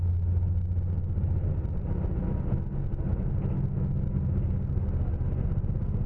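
Diesel express train in motion, heard from inside the passenger cabin: a steady low engine drone mixed with wheel-and-rail rolling noise, the drone easing slightly about one and a half seconds in.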